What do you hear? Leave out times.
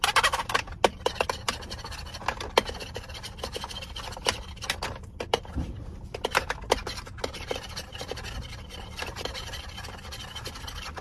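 Fingernails tapping and scratching on a hard plastic object: quick irregular taps.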